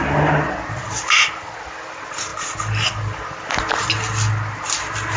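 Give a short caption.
Kitchen knife slicing fresh ginger on a thick wooden chopping board: a few sharp knocks of the blade on the wood.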